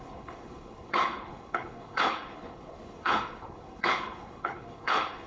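An egg tapped against the rim of a glass bowl: five sharp knocks about a second apart, each ringing briefly, with lighter taps between them.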